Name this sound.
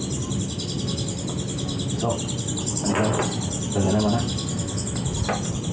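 insects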